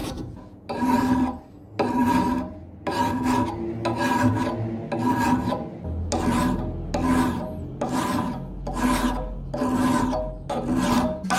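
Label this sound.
metal file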